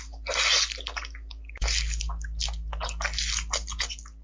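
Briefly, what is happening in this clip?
Close-miked chewing and biting of braised pork skin rolls: many short, irregular mouth clicks and smacks in quick clusters, over a low steady hum.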